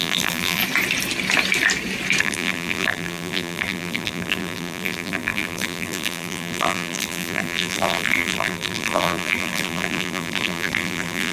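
Zucchini slices shallow-frying in oil in a frying pan: a soft sizzle with scattered crackles and pops, a couple of sharper pops just after the middle.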